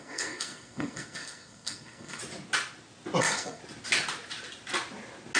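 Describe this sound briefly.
Irregular thumps and scuffs of kittens jumping and landing, their paws skittering on a hardwood floor and an upholstered armchair.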